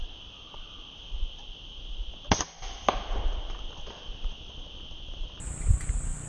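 An air rifle shot about two and a half seconds in, followed half a second later by a second sharp click, over a steady insect drone. Near the end the drone shifts abruptly to a higher pitch.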